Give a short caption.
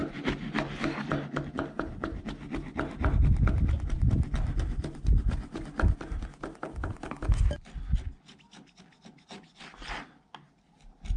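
Steel wood chisel paring and scraping torn fibres off the sawn end of an oak beam, cleaning up the tear-out left where the saw exited.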